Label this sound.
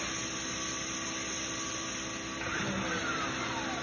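machine hum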